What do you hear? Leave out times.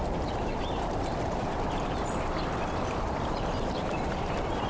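Steady rushing wind and road noise on the microphone of a vehicle moving along an open road, swelling and easing slowly.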